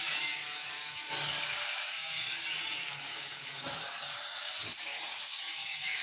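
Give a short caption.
Electric angle grinder with a thick cutting disc grinding through the welds on steel roof trusses, running steadily with a few brief dips in level as the disc bites into the metal.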